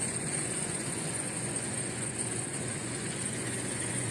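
Engine of road-paving machinery running steadily with a constant low hum.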